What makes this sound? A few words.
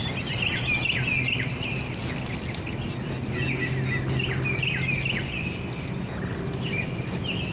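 birds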